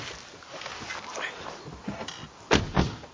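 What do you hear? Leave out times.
Car doors opening and shutting with a few knocks.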